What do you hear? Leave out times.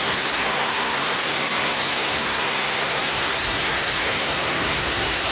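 Steady, even rushing of Tinago Falls, water pouring down a rock face into the plunge pool below.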